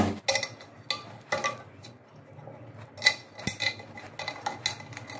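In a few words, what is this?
toilet cistern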